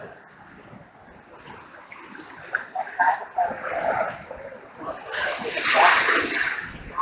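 White-water rapids of the Niagara River rushing and splashing over rocks at the bank, swelling into a much louder surge for about a second, about five seconds in.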